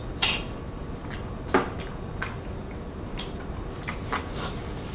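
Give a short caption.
Close-miked wet mouth sounds of a person eating: fingers being licked and sucked clean, with lip smacks and chewing. Short, sharp smacks come one at a time.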